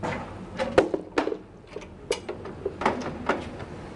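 Irregular metallic clunks and clicks, about six, from the noodle-cutting roller being pushed and jiggled into the frame of an MKS-350 noodle machine. Its gear is not yet meshing with the machine's drive gear, so the cutter is not seated.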